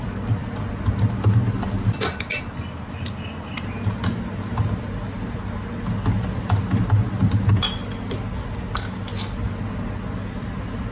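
Typing on a MacBook laptop keyboard: irregular soft key clicks, with a few sharper taps.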